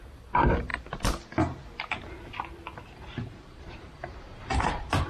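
Scattered, irregular light clicks and taps of small bicycle parts and their plastic packaging being handled, a few of them sharper than the rest.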